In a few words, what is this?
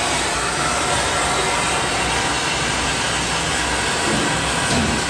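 gas torch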